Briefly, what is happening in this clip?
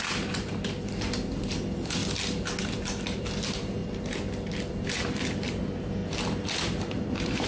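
Hand pressing and flattening soft dough balls on parchment paper: irregular crinkles and light pats as the paper shifts under the palm, over a faint steady low hum.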